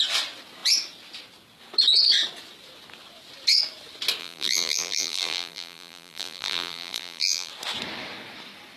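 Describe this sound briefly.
Small caged finches giving short, sharp chirping calls at irregular intervals, with a few wing flutters mixed in.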